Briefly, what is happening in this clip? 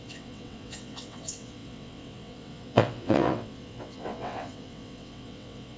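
Utensil knocking and scraping against a stainless steel saucepan as a sauce is stirred, in scattered clinks over a steady low background.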